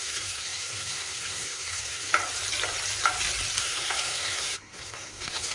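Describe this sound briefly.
Vegetables sizzling steadily in hot oil in a nonstick wok. First come slices of bitter gourd.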